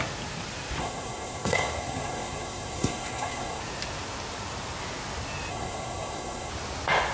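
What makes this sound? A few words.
camp gear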